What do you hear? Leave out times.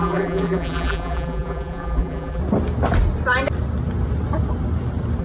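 Hens clucking while they peck feed at close range.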